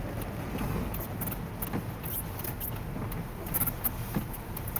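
Small truck driving on a wet, slushy road, heard from inside the cab: a steady low rumble of engine and tyres, with scattered light clicks.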